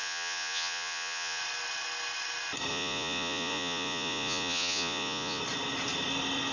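Steady background hum and hiss, which shifts abruptly about two and a half seconds in, with a short cluster of small clicks about halfway through as a hard drive circuit board is handled and freed from the alligator clips of a helping-hands stand.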